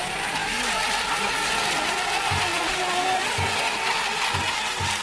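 Several electric RC racing boats running together on a course: a steady high whine and hiss of motors and spray, with lower tones that rise and fall as boats pass, and a few short low thumps.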